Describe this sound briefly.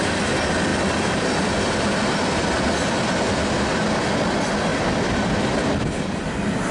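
Freight cars of a manifest train rolling past a grade crossing.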